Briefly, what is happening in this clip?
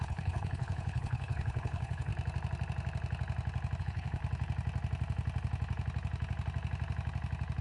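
Rotary tiller's engine running steadily at constant speed while tilling plant residue into the soil.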